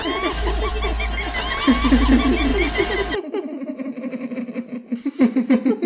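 Eerie laughter in quick repeated bursts, with a low drone under its first half.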